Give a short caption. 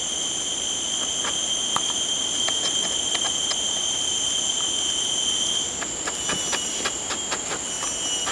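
Forest insects singing.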